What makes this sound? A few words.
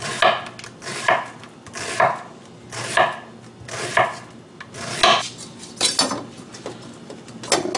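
knife chopping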